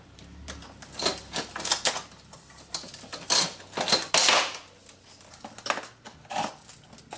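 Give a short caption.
Irregular clicks, knocks and rattles of a thin aluminium TV bezel frame being worked loose and lifted off an LCD panel assembly by hand.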